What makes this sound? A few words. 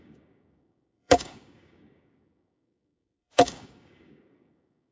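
rifle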